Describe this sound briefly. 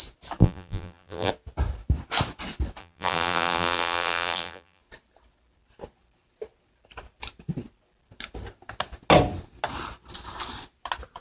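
Handling noises close to the microphone.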